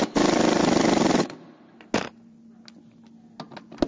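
Impact wrench hammering on a 13 mm wheel bolt, loosening it: a short burst, then a continuous run of about a second that stops abruptly. A single knock about two seconds in, and another brief burst of the wrench near the end.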